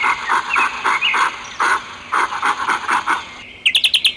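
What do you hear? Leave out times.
A run of different animal calls one after another, with no single animal throughout.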